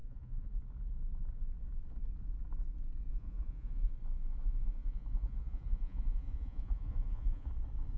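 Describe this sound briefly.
A vehicle driving slowly on a gravel road.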